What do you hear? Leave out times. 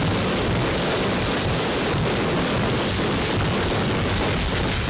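Fireworks grand finale barrage at close range: shell bursts so dense they merge into one continuous, overloaded rumble with no gaps between explosions.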